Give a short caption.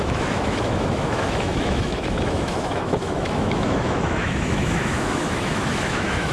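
Steady wind rushing over the microphone of a camera riding fast down a snowboard run.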